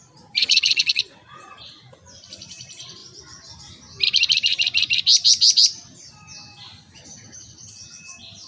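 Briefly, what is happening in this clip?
Caged flamboyan songbird singing.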